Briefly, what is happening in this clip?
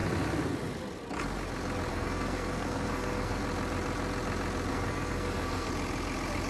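Cat 320D2 excavator's diesel engine running steadily at idle, heard close up in the open engine bay.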